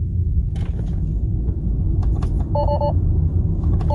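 Steady low road rumble inside a slow-moving Tesla's cabin. Near the end comes a short, rapidly pulsing two-note warning chime from the car: Autopilot refusing to engage in this area.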